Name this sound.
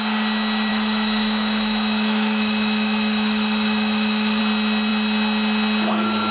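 CNC spindle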